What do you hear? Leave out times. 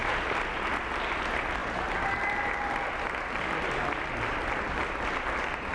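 Audience applauding steadily.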